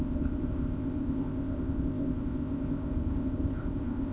Utena, Lithuania, in the rusty bucket
found object: rusty bucket in little streamlet. microphones placed inside...
4 November 2012